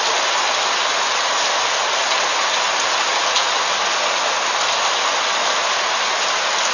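Steady rain falling, with rainwater running down the street gutter over paving stones.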